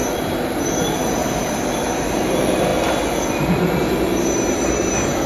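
Radio-controlled construction models working: a steady mechanical rumble with faint high electric-motor whines that rise and fall as the models drive and move.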